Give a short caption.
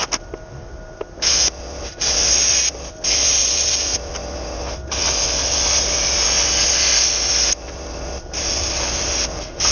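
Arc welding on the steel front bumper.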